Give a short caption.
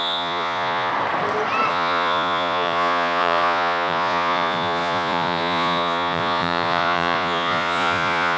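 Loud, steady din of a crowded indoor volleyball gym: many voices shouting and cheering at once, with balls bouncing on the hardwood floor.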